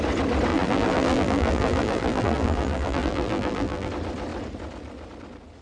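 Rapid, sustained machine-gun fire over a low rumble, fading away over the last two seconds.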